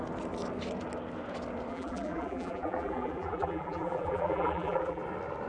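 Airplane flying overhead, a steady drone that swells to its loudest about three and a half to four and a half seconds in.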